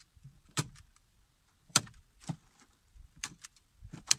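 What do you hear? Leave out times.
Arrow T50 hand staple gun firing staples through chicken wire into wooden studs.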